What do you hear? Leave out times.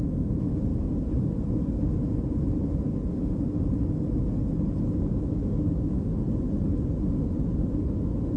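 Boeing 737-300's CFM56 turbofan engines at climb power, heard inside the cabin over the wing: a steady deep rumble with a faint steady whine above it.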